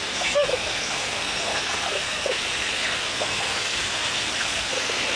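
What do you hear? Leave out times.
Open wetland ambience: a steady hiss with short waterbird calls.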